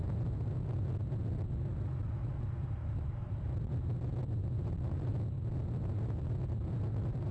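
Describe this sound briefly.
Steady, loud low rumble without pauses or distinct events.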